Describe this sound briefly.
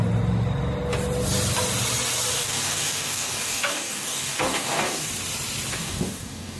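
Marinated top sirloin steak sizzling as it cooks.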